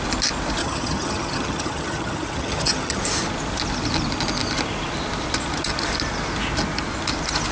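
A handful of faint, light clicks and taps from a steel rule being handled against an aluminium lathe backplate, the clearest about half a second in, over quiet workshop room tone.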